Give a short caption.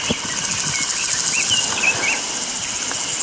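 Summer insect chorus.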